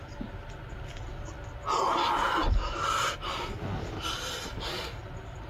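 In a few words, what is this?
breathing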